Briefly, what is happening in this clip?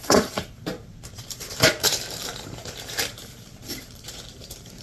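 Plastic packaging being torn open and crinkled, rustling on and off, with several sharp clicks or taps.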